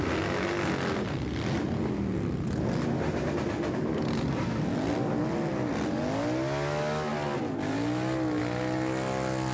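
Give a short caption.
Several cruiser motorcycle engines running together and being revved again and again, their pitch rising and falling over a constant rumble.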